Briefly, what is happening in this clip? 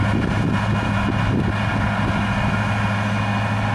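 Tractor engine running steadily while pulling a mounted drainage tile plow, with a steady high whine over the engine hum.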